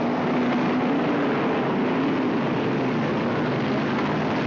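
Formula A (Formula 5000) race cars' Chevrolet V8 engines running past at low speed, a loud steady drone whose pitch rises and falls slightly.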